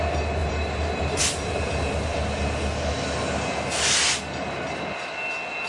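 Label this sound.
freight train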